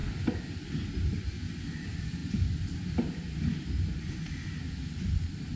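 Fitchburg piston-valve steam mill engine running slowly and quietly, with a steady hiss of steam over a low rumble. A sharp knock comes three times, about every two and a half to three seconds, from a slack bearing that the operator thinks needs tightening.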